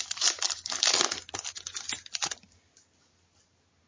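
A stack of trading cards being thumbed through by hand: quick, dense rustling and flicking as the cards slide against one another, stopping about two and a half seconds in.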